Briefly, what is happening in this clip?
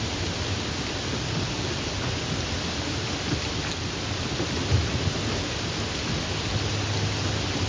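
Steady hiss of falling rain, with a few faint pops scattered through it.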